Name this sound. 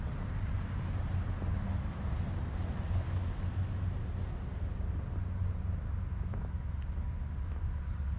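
bus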